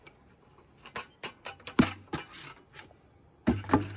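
Cut red 5-gallon plastic bucket being flexed and twisted by hand, giving a run of sharp plastic clacks and snaps, the loudest about two seconds in and near the end.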